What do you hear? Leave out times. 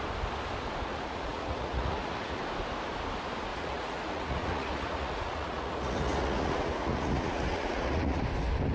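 Surf washing onto the beach with strong wind buffeting the microphone in a low rumble.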